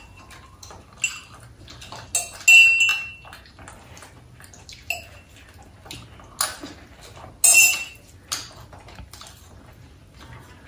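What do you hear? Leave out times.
Stainless steel dishware clinking: sharp metallic clinks and pings with a short ring, in scattered clusters.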